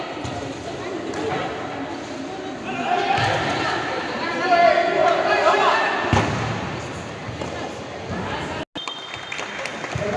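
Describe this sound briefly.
Spectators shouting and calling out in an echoing sports hall, with thuds of a futsal ball being kicked and bouncing on the hard court.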